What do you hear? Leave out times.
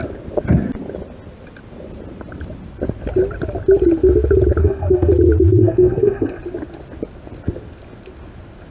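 Muffled underwater sound through a submerged camera housing.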